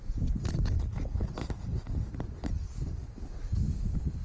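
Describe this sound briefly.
Wind buffeting the camera microphone: a gusty low rumble.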